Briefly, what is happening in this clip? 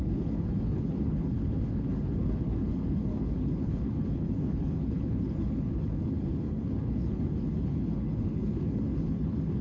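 Boeing 737-800 cabin noise in flight: the steady low roar of the CFM56 turbofans and airflow, heard through the cabin, with a thin steady whine.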